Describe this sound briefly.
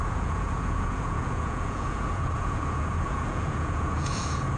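Wind buffeting the microphone in a steady low rumble.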